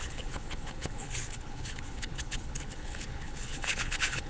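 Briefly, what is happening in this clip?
Paper being handled at a craft table.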